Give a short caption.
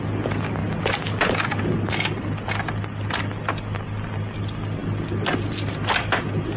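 Irregular sharp knocks and clicks, several of them close together, over a steady low hum.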